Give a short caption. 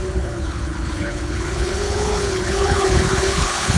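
Eachine V-Tail 210 racing drone's brushless motors and propellers buzzing in flight, the pitch wavering up and down as the throttle changes. Wind rumbles on the microphone throughout.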